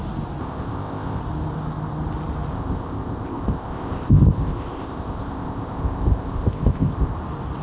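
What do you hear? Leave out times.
A few scattered light clinks and knocks from cookware and utensils being handled, over a steady low background hum.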